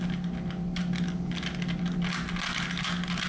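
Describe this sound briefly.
A 3x3 Rubik's Cube turned rapidly by hand: its plastic layers click and clack in quick runs, with short pauses between.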